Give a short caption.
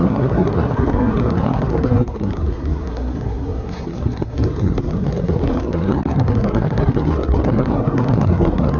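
Car driving on a highway, heard from inside the cabin.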